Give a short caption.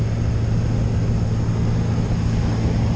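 Single-engine light aircraft's piston engine and propeller running steadily, heard inside the cabin as a loud, even drone.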